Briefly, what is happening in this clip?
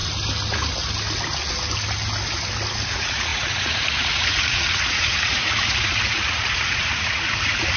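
Small rock waterfall of a garden koi pond splashing and trickling steadily into the pond.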